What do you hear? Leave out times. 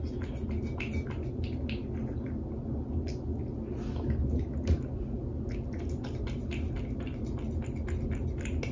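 A cat chewing raw duck feet: wet, squishy bites and small sharp clicks of teeth on the foot, coming in quick irregular runs.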